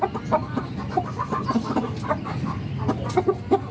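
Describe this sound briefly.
Chickens clucking in quick, short notes throughout.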